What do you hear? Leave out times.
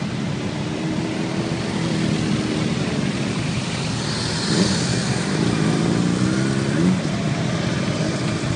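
A procession of many motorcycles and scooters riding past at low speed, their engines making a continuous mixed drone. Individual bikes swell and fade as they go by.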